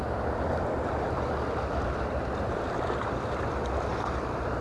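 Steady low rushing noise of wind and moving water, with a few faint clicks near the end.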